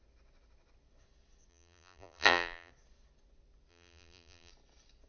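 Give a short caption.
Carving knife slicing and paring a basswood block: short cutting strokes and scrapes with scattered small clicks.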